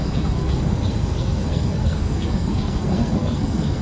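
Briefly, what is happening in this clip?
Outdoor ambience.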